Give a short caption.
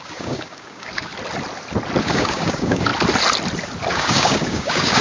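Someone wading through a shallow stream.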